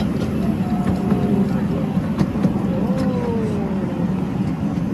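Small tourist train's locomotive engine running steadily with a low hum, with faint voices over it.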